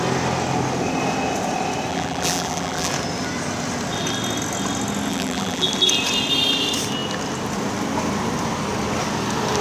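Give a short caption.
Street traffic noise.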